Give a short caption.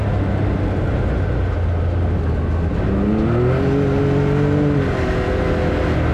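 A motor vehicle under way, with steady loud road and engine rumble.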